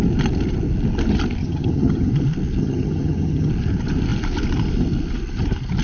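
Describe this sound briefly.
Wind rushing over an action camera's microphone, mixed with the rumble of mountain bike tyres rolling fast over dirt and rock, with scattered short rattles and knocks from the bike.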